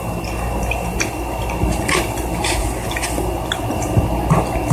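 A person chewing a mouthful of breaded fried chicken close to the microphone: quiet chewing with scattered soft wet clicks, the two loudest near the end.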